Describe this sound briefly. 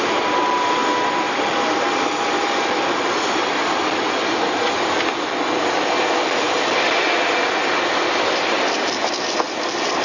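Steady, loud rushing noise in the cabin of an Indonesian Air Force airliner standing on the ground.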